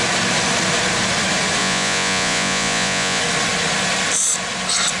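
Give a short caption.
Chevrolet Silverado 1500's engine idling steadily.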